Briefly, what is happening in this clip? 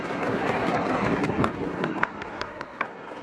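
A crowd of spectators applauding.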